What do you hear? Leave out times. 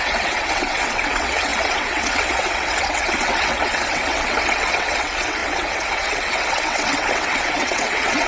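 Small muddy stream flowing steadily, the water churning and bubbling into white froth as it rushes past. An even, unbroken wash of moving water.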